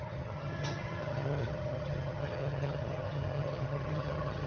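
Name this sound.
machine hum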